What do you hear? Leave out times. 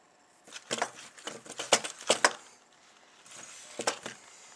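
Electrical arcing from a live 120-volt lead touched against a VCR circuit board: a single snap.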